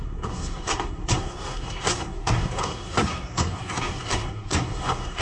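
Laundry being scrubbed by hand, the soapy wet cloth rubbed together in quick back-and-forth strokes that give sharp slaps in pairs, a little over two a second, starting about half a second in.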